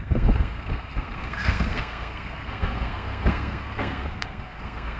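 New Holland 3630 tractor's three-cylinder diesel engine running under load as its front loader tips a bucket of sand into a tipper trailer, with a rush of sand pouring about one and a half seconds in and a sharp metallic click near the end.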